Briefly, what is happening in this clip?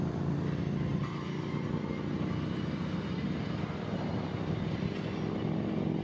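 Freight train's diesel locomotives running with a steady low drone as the train creeps slowly across a steel railway bridge, over a rushing noise of wind and river.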